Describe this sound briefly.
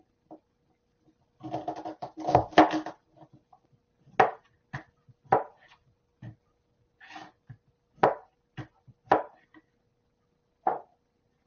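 Chef's knife chopping vegetables on a plastic cutting board.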